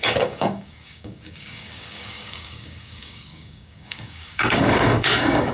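A few light clinks near the start. Then, about four and a half seconds in, a steel cooking pot scrapes and knocks as it is lifted off the stove to be poured.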